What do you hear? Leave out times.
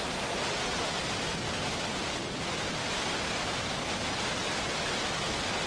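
Muddy floodwater rushing over a weir's spillway and through the swollen river, a steady, loud noise of churning water.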